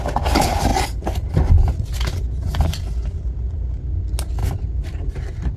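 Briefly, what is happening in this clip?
Unboxing handling noise: a nylon holster and a cardboard box handled, opened and rustled, with irregular rustling, tearing and scraping and scattered sharp clicks and taps.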